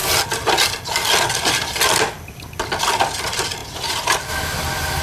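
Metal ladle stirring a thin sugary sauce in a cooking pot: irregular scrapes and light clinks of the ladle against the pot, with a brief pause about two seconds in.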